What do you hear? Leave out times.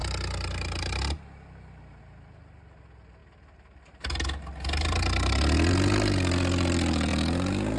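Mahindra 265 DI tractor's three-cylinder diesel engine running and being revved up and down in several loud stretches that start and stop abruptly, with a quieter stretch in between.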